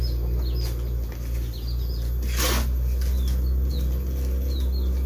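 Small birds chirping in short, repeated calls over a steady low hum, with one short burst of noise about two and a half seconds in.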